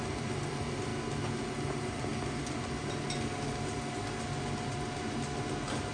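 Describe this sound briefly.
Steady hum of a commercial kitchen exhaust hood fan running, with a few faint clicks.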